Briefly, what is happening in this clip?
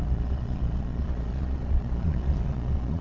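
Steady low rumble of a boat engine running.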